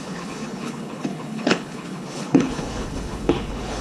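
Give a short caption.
Handling noise: scattered light knocks and clicks as a plastic bucket and cardboard are moved about.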